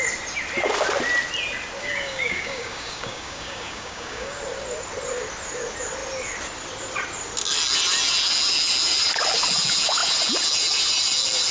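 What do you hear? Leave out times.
Hardy fly reel's click-pawl ratchet rattling in long runs as line comes off or is wound onto the spool while a hooked brown trout is played.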